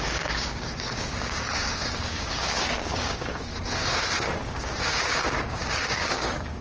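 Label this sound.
fabric cover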